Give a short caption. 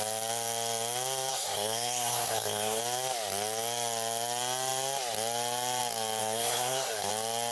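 Two-stroke chainsaw ripping lengthwise along a log.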